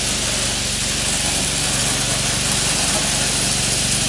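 A small engine running steadily, with the hiss of a long water stream shot from a soft-wash spray nozzle.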